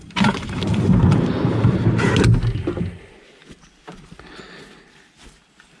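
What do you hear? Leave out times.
A metal slide-out storage drawer in a vehicle being rummaged through, with rustling cloth and clinking tools.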